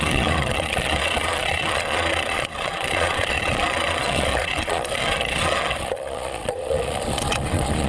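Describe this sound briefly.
Mountain bike rolling and rattling over a rough dirt trail, heard through a handlebar-mounted camera with wind buffeting the microphone.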